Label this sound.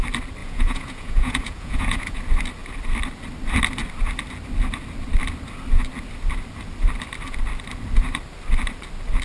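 turkey call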